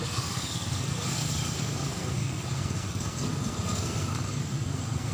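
A steady low machine hum with a faint high whine.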